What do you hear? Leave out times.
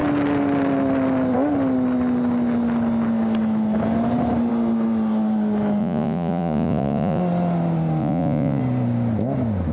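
Kawasaki ZX-25R's 250 cc inline-four engine breathing through a 3 Tech Racing Evolution aftermarket exhaust, heard from the saddle while riding.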